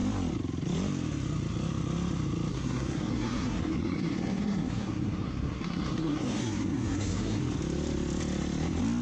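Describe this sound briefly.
Enduro dirt bike engine running under load off-road, its revs rising and falling again and again as the rider works the throttle.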